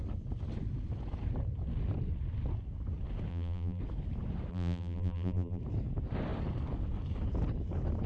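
Mountain bike descending a wet, rocky trail, heard as heavy wind buffeting the camera microphone over a constant tyre rumble, with scattered short clatters as the bike hits stones.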